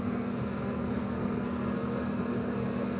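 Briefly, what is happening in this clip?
Inside a Solaris Urbino 18 articulated diesel bus standing almost still, the engine idling with a steady low hum.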